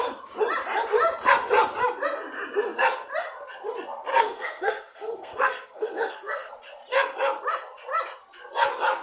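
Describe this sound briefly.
Dogs barking over and over, in rapid runs of short barks with brief pauses.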